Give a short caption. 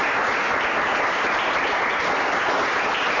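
Applause from a roomful of people clapping, loud and steady.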